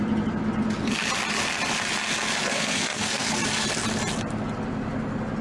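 Car tyre rolling over a stack of wafer ice cream cones on asphalt, crushing them with a dense crackling crunch that starts about a second in and lasts about three seconds. A steady low hum runs underneath.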